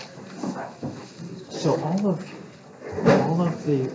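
Indistinct voices talking in a small room, in two stretches of a second or so each, with a few short knocks of handling in between.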